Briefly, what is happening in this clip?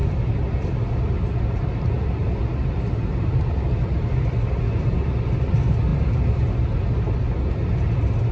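Car cruising at highway speed heard from inside the cabin: a steady low rumble of tyre, road and engine noise.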